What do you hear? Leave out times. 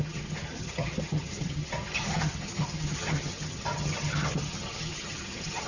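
Pork ribs and backbone sizzling in a large pot as they are stirred with a wooden spoon, with a few sharp knocks.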